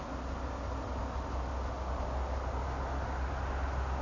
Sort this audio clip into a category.
Soundscapes > Nature